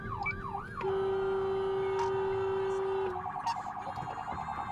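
Emergency vehicle siren changing modes: a fast rising-and-falling yelp for the first second, then a loud steady horn tone for about two seconds, then a rapid pulsing warble.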